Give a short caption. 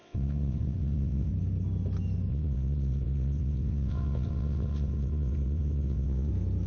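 SUV engine running close by, loud and steady.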